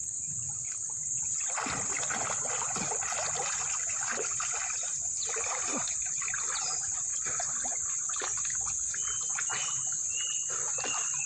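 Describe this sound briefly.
Steady high-pitched insect drone over river water.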